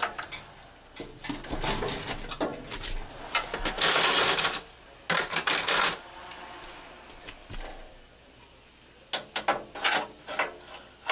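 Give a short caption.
Metal clicks and clatter of a wrench working the fittings on a Weber gas grill's burner tubes, coming in scattered bursts.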